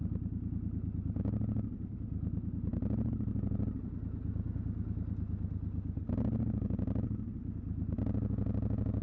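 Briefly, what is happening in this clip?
Triumph Scrambler 1200 XC's 1200 cc parallel-twin engine at low road speed.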